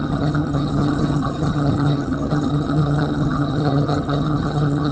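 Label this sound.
drums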